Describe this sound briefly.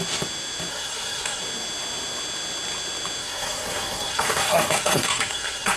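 Handling noise as a termite alert tube is slid down into a hole in the wall and its plastic cover plate is set against the wall.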